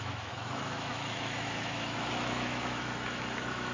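Motorcycle engine running steadily, heard from the rider's seat, its note shifting slightly about half a second in.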